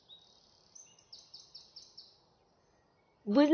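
Birds chirping: two quick runs of about five high, repeated chirps each, over a faint steady hiss.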